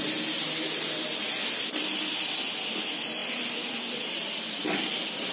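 Pieces of jaggery dropped by hand into an iron kadhai, three light knocks a couple of seconds apart over a steady hiss.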